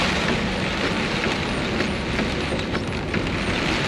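Torrential downpour heard from inside a moving car's cabin: rain on the roof and windscreen and tyres on the wet road make a steady hiss, with faint ticks now and then.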